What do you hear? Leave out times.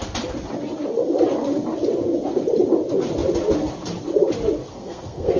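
A flock of Alföldi-Körösi tumbler pigeons cooing continuously, many birds' low, rolling coos overlapping. A few brief, louder noises stand out now and then.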